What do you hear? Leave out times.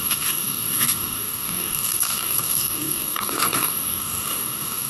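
Kitchen knife slicing fresh green chillies held in the hand.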